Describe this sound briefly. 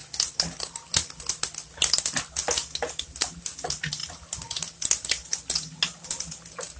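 Pork patties deep-frying in hot oil in a wok: a steady sizzle thick with rapid crackling and popping.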